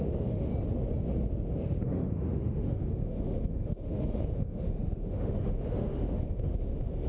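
Airflow buffeting the microphone of a paraglider pilot's harness-mounted camera in flight: a steady, loud, low rumble of wind.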